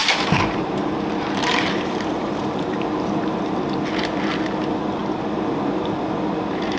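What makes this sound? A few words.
cocktail shaker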